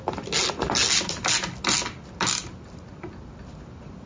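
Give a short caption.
Ratcheting socket driver clicking in short runs as the 7mm distributor-cap bolts are snugged down.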